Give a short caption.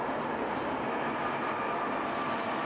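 Sapporo Namboku Line 5000-series rubber-tyred subway train heard from inside the car, running with a loud, steady noise.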